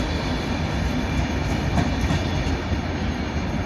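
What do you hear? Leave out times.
Regional train of double-deck Vivalto coaches with an E464 electric locomotive passing.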